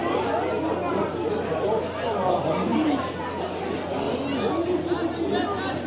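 Spectators chatting: several voices talking over one another at once, none standing out as one speaker.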